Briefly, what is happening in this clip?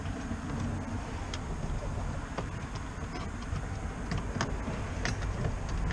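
Scattered light clicks and taps of plastic dash trim and a switch panel being handled and pressed into place under the steering column, over a steady low rumble that slowly grows louder.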